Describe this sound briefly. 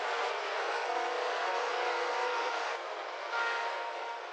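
Harsh-noise track built from manipulated television broadcast audio: a dense wall of hiss with several steady whistle-like tones held inside it and no bass.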